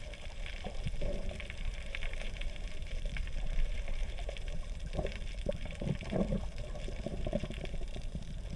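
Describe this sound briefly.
Underwater water noise heard through a submerged camera: a steady fizzing crackle with low, muffled surges of moving water and scattered soft knocks.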